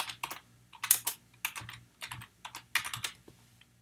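Typing on a computer keyboard: a quick, irregular run of key clicks that thins out about three and a half seconds in.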